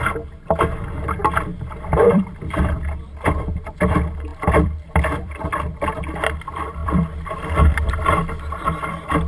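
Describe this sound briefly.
Water slapping and splashing against the hull of an Optimist sailing dinghy under way in choppy water, with wind rumbling on the microphone and frequent irregular knocks.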